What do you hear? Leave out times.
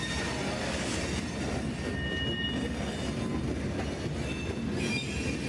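Freight cars rolling slowly past behind a Norfolk Southern GP38-2 switcher, over a steady low rumble. Their steel wheels squeal on and off against the rail many times.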